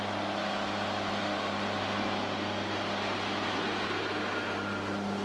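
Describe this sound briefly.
Class 142 Pacer diesel railbus pulling away from the platform.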